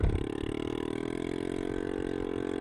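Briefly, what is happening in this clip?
Enduro dirt bike's engine running at a steady cruising throttle.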